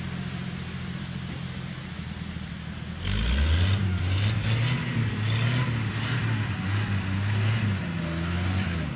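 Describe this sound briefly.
1966 Ford F350 flatbed truck's engine idling steadily.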